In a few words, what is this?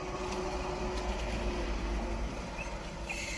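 vehicle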